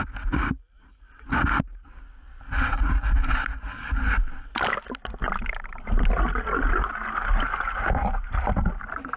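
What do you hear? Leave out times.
Handling noise from an action camera in its waterproof housing as it goes down through a hole in the ice.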